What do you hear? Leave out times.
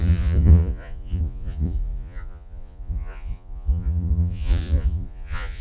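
Wind buffeting the microphone in an uneven low rumble, with footsteps and scattered small knocks on a sailboat deck.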